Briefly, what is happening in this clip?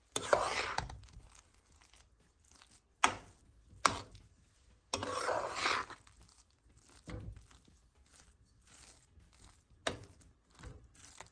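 Metal spatula stirring thickening rava kichadi (semolina with vegetables) in a steel pan.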